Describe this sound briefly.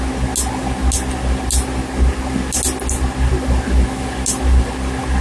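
Computer mouse clicking: about eight faint, sharp clicks scattered through, a couple in quick pairs, over a low steady hum.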